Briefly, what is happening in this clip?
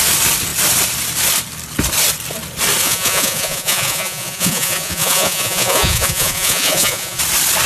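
Thin plastic bag crinkling and rustling as salted daikon radish cubes are tipped into it from a stainless steel bowl and the filled bag is worked by hand, with a couple of short knocks along the way.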